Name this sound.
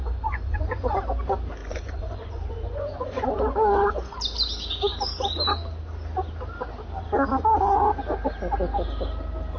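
fowl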